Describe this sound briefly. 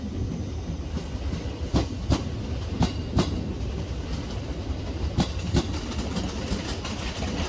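JR West 281 series electric limited-express train coming into the station and passing close.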